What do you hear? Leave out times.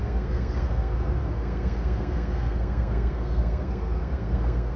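Steady low hum with an even hiss over it: constant background noise with no distinct events.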